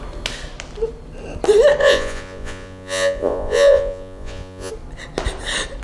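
A woman sobbing: short breathy gasps and wavering whimpers, several in a row.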